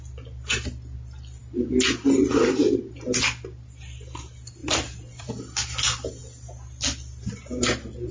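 Close-up eating sounds of a man eating grilled tanigue (Spanish mackerel) with rice by hand: sharp wet lip smacks and mouth clicks while chewing, about one a second, with a short muffled murmur about two seconds in.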